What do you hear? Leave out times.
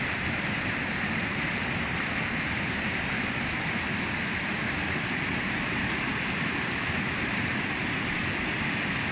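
Shallow river running fast over a cobble bed, water rushing and splashing through small rapids in a steady, even hiss.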